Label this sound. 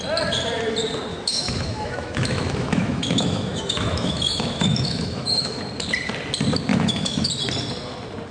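basketball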